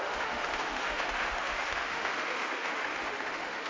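Audience applauding, a dense patter of clapping that starts to die down near the end.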